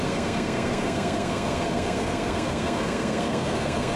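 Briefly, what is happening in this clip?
Steady cabin noise inside the cockpit of a twin-engine Cessna Citation jet in flight: the turbofan engines' hum mixed with airflow over the airframe.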